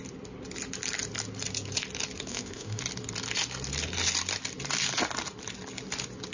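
Foil wrapper of an Upper Deck Series 2 hockey card pack being torn open and crinkled by hand: a dense run of crackling that dies away near the end.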